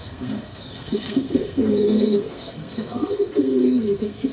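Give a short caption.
Domestic pigeons cooing over and over in low, rolling calls.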